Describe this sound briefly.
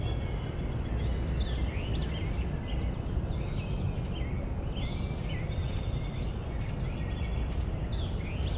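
Eastern wild turkey gobblers gobbling several times in the distance, mixed with scattered songbird calls, over a steady low background rumble.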